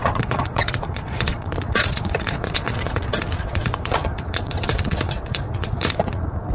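Campfire of dry wood crackling, with irregular sharp pops and snaps; the loudest come about 1.5, 3.5 and 5.5 seconds in and just before the end.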